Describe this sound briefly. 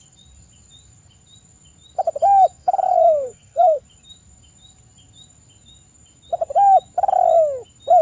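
Spotted dove cooing.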